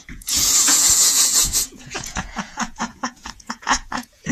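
A loud breathy rush lasting just over a second, then laughter in quick short bursts.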